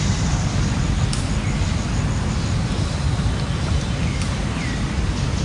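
Steady low outdoor background rumble, with two sharp faint ticks about three seconds apart and a couple of short descending chirps in the middle.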